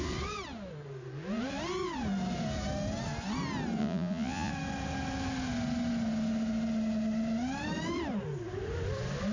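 Brushless motors of a 5-inch FPV freestyle quad (Flywoo 2306 2450 kV on 5S, spinning Gemfan Hurricane 5.1-inch props) whining as the throttle is punched and cut. The pitch rises and falls three times, holds steady for about three seconds, then surges and dips again near the end, as picked up by the GoPro riding on the quad.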